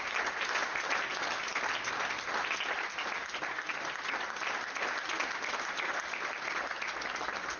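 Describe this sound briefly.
Audience applauding.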